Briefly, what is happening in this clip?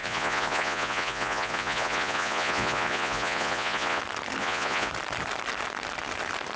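Steady rain falling on a tent, heard from inside.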